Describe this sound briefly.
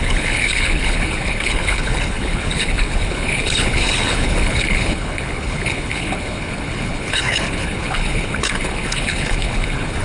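Water splashing and lapping against a kayak as it is paddled, swelling and falling with the strokes, with an occasional sharper splash.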